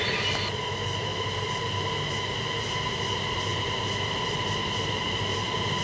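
Øresundståg electric multiple unit rolling slowly into the platform. A harsh high squeal dies away under a second in, leaving a steady high-pitched whine over a low rumble as it slows.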